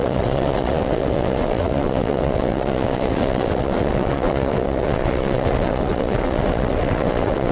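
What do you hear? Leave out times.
Steady, loud wind noise from airflow rushing over a microphone mounted on a hang glider's wing in flight.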